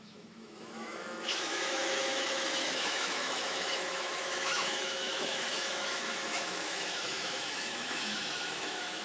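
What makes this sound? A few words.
robot vacuum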